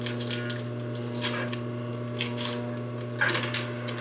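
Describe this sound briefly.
Hands peeling tape off a twisted cord trim and handling the fabric.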